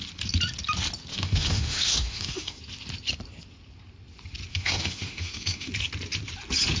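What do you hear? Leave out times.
Long-coat chihuahua puppies playing: paws scrabbling and rustling on a nylon mat, in irregular spells of scratchy noise, with brief high squeaks now and then.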